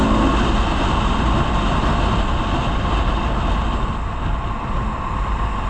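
A Yamaha sport motorcycle being ridden, its engine running under a steady rush of wind noise on the microphone.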